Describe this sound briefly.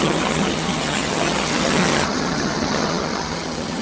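Sea water washing around a sea kayak, a steady rush of water noise that shifts abruptly a few times.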